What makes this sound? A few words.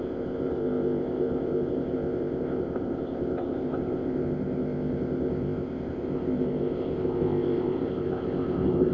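ocean waves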